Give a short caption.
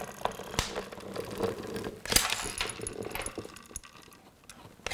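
Manual caulking gun squeezing out a bead of construction adhesive: scattered clicks and rattles from the trigger and plunger rod.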